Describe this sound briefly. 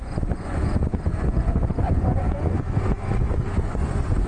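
Steady low rumble of a moving vehicle with wind rushing over the microphone.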